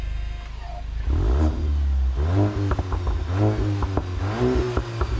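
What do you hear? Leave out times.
Stock exhaust of a 2022 Mk8 Volkswagen GTI, its 2.0-litre turbo four idling with a low, steady hum close to the tailpipes.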